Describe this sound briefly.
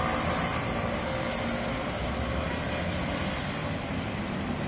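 Street traffic at a city intersection.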